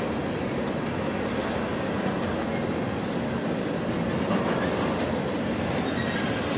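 Norfolk Southern freight train's cars rolling past: a steady rumble and rattle of steel wheels on the rails, with a few faint high wheel squeals.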